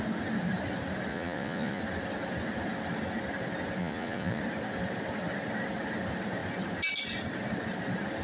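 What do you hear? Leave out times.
WAP-5 electric locomotive standing with its pantograph raised, giving a steady machinery hum and whir.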